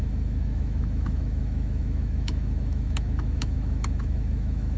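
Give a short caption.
BMW F10's engine idling, a steady low hum heard from inside the cabin.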